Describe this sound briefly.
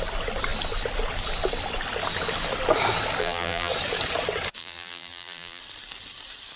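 Meat slices sizzling on a stone heated over charcoal embers, a steady hiss.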